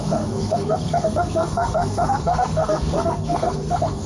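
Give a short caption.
Guinea pig chutting as it walks.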